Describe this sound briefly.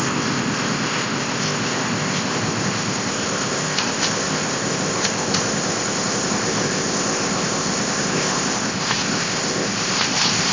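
A steady, high-pitched insect drone of crickets or cicadas holding one thin tone over a constant background hiss.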